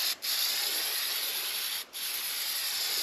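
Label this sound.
spray can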